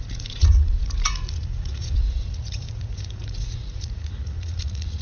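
Wet squishing and light scraping as a paring knife and fingers loosen raw chicken wing meat and fat from the bone, with a few short knocks, the loudest just under a second in, over a steady low hum.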